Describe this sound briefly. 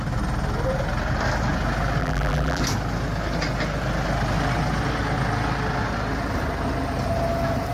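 John Deere 5210 GearPro tractor's three-cylinder diesel engine running steadily under load as the tractor pushes soil with its front dozer blade, the engine note shifting in pitch now and then.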